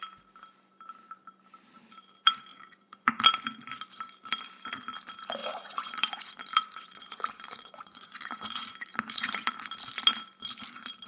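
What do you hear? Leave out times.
Fingers tapping and rubbing inside a white porcelain bowl, making it ring with a clear, steady tone under a quick run of light clinks.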